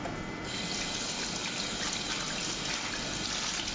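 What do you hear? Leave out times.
Bathroom sink tap running steadily while socks and a t-shirt are hand-washed under it, with splashes now and then as the wet cloth is scrubbed and squeezed.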